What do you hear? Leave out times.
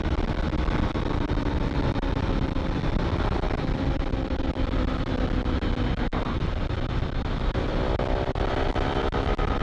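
150 cc single-cylinder motorcycle engine running hard while riding at speed.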